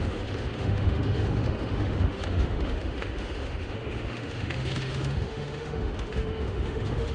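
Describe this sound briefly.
Mountainboard wheels rolling over pavement, a steady gritty rumble.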